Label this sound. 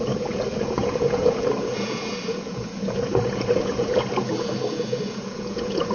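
water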